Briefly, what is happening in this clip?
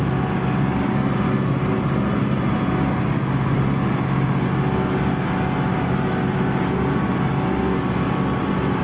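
New Holland 7630 tractor's diesel engine running steadily under load, pulling a Baldan disc harrow, heard from the driver's seat.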